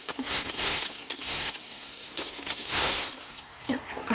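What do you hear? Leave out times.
Hand-sanding an acacia tabletop with a sanding pad.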